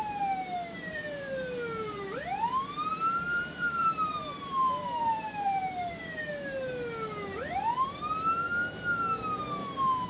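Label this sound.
ambulance siren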